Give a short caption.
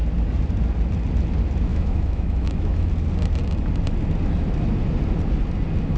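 Cabin noise inside an Airbus A319 during the takeoff roll and liftoff: a steady deep rumble of the jet engines at takeoff thrust and the wheels on the runway, with a few light clicks.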